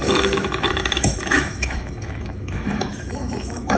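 Light clicks and taps of a live blue crab's legs and claws scrabbling on a wooden cutting board: a quick flurry in the first second, one sharper click just after, then scattered taps.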